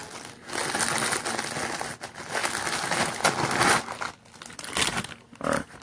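Clear plastic wrapping crinkling and rustling as a folded cloth apron is worked out of its plastic bag by hand. It comes in uneven rustles for about four seconds, then thins to a few short crackles.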